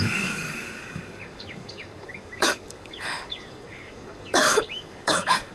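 A woman coughing in several short bouts: a single cough, then pairs of coughs, the last one the loudest.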